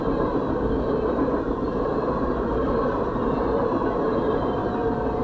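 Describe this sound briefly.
Freight train of hopper cars and tank cars rolling past, a steady noise of steel wheels running on the rails.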